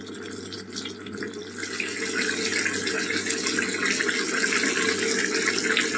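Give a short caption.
Chicken curry gravy bubbling and sizzling in a pan on the stove.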